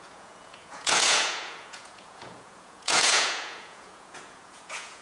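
Milwaukee cordless brad nailer firing twice, about two seconds apart, driving brads into a plywood box: each shot a sharp bang with a short fading tail. A few faint light clicks follow near the end.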